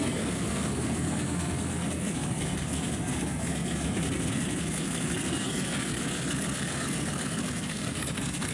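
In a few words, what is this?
aircraft engine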